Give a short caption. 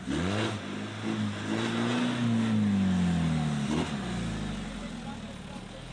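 Off-road trial buggy's engine revving hard in repeated bursts, its pitch climbing and dropping again and again as it drives through dirt mounds, with scattered knocks.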